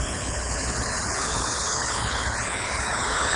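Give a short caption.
White noise hissing through PRV 2-inch compression drivers on slim horns, switched back and forth between the phenolic-diaphragm WG2200PH and the polyamide-diaphragm WG2000PY. The tone of the hiss shifts.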